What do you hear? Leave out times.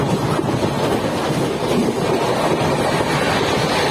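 LHB passenger coach running at speed, heard from its open doorway: a steady rush of wheel-on-rail noise and wind.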